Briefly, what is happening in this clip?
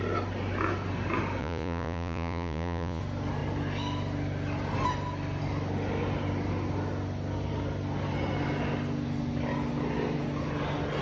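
Pigs in metal stalls grunting now and then over a steady low machine hum.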